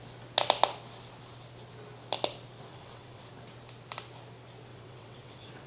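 Light clicks and taps of a small wooden box frame being handled and pressed in the fingers: three quick clicks about half a second in, two more near two and a half seconds, then single clicks near four and six seconds. A faint steady low hum lies underneath.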